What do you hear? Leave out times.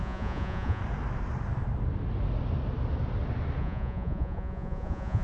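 Steady low rumble of road traffic noise and wind on the microphone from a car rolling slowly in a packed line of traffic.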